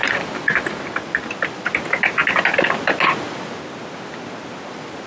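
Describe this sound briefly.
Computer keyboard typing in quick runs of keystrokes.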